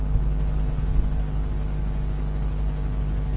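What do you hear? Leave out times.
Steady electrical mains hum with a faint hiss underneath, the recording's background noise.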